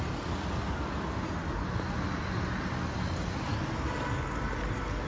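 Steady outdoor street noise: a constant hum of road traffic with no distinct events.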